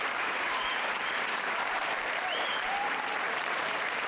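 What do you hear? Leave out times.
Large theatre audience applauding steadily, with a few faint shouts from the crowd.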